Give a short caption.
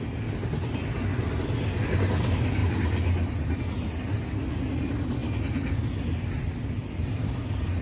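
Union Pacific double-stack intermodal train's well cars rolling past on the rails, a steady low rumble.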